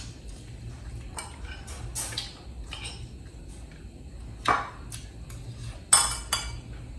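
Spoon clinking and scraping against a bowl during feeding: a scattering of light clicks, with two louder clinks at about four and three-quarters and six seconds in.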